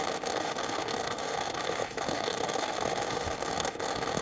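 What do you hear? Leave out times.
Thin stream of tap water running steadily into a stainless steel kitchen sink, a constant hiss, with a cat lapping at the stream and small irregular splashy ticks throughout.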